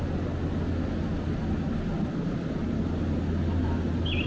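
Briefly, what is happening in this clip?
Steady low hum of an electric train standing at the platform.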